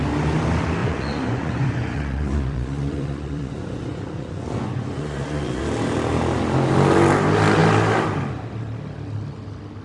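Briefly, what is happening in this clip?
Road traffic passing.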